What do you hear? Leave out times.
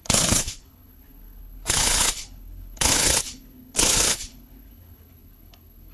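Electric arc from a battery-powered high-voltage step-up (stun-gun) generator module, crackling across the gap between its two output wires.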